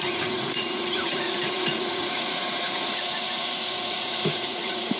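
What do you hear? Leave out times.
Knife taps on a wooden cutting board.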